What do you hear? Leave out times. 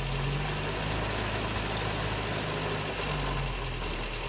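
1956 Triumph TR3's four-cylinder engine idling steadily with a knock, which the owner is puzzling over.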